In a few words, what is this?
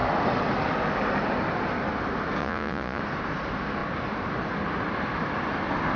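jet engine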